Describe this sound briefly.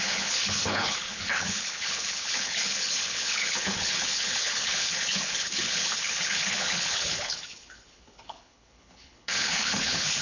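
Water running hard from a tap into a sink or basin.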